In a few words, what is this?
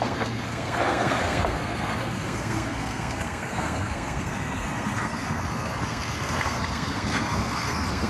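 pool water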